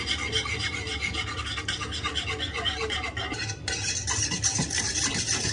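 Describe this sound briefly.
Metal wire whisk stirring glutinous rice flour and water in a small nonstick saucepan, with rapid continuous scraping and clinking strokes against the pan as the mixture thickens into a rice-flour paste.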